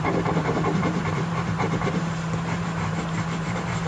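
Crayola colored pencil scratching on drawing paper, pressed fairly hard in short quick strokes. A quick run of strokes comes in the first second and a few more near two seconds in.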